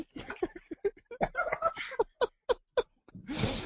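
Men laughing in a run of short voiced bursts that thin out into a few separate ha's, then a loud breathy burst of air near the end.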